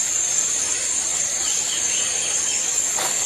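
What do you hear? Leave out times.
Steady, high-pitched drone of insects in the trees.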